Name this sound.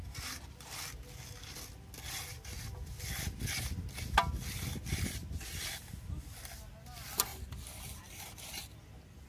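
concrete screeding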